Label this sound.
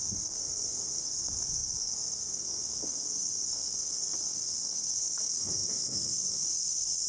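cicada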